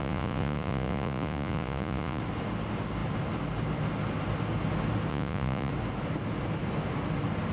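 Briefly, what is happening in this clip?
Steady cabin noise of a Boeing 777-200ER taxiing, heard from a window seat beside the wing. It is the even rush of its Rolls-Royce Trent 892 turbofans at taxi power, with a faint steady high whine.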